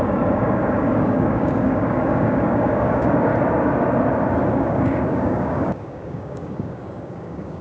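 Boeing 747SP four-engined jetliner climbing out after takeoff: loud, steady jet engine noise with a low hum in it. About five and a half seconds in it drops suddenly to a quieter, duller rumble.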